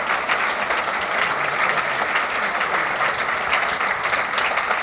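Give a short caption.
Audience applauding, breaking out suddenly and holding steady as many hands clap together.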